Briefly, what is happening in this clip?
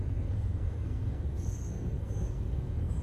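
Norfolk Southern double-stack intermodal freight train rolling past at close range: a steady, deep rumble of steel wheels on rail and of the well cars going by.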